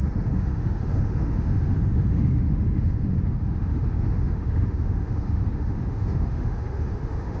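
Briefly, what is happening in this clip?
Honda CRF1100L Africa Twin's parallel-twin engine running steadily under way, heard with a low rumble of road and wind noise on the bike-mounted action camera's microphone.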